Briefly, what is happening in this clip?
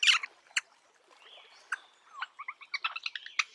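Rosellas calling.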